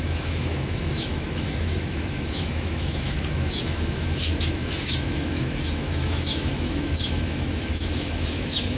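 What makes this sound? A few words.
bird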